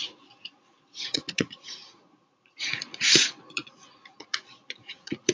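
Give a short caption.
Typing on a computer keyboard: irregular key clicks, with several short hissing noises in between.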